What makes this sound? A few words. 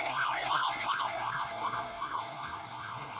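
siren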